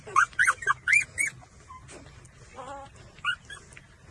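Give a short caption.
Newborn puppies squeaking and whimpering while they nurse: short high-pitched squeaks in clusters.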